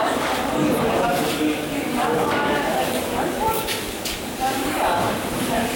The Underground station, trains comming and going, and sometimes it´s amazingly silent!